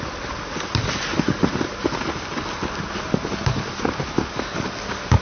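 Footballers' boots running on grass, with a few sharp thuds of the football being kicked, the loudest about a second in and near the end.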